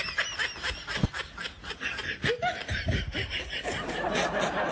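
High-pitched laughter, a fast run of short snickering bursts repeated several times a second.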